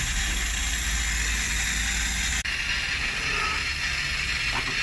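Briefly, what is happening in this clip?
Steady sizzling hiss of a radish-stuffed paratha cooking on a hot iron tawa.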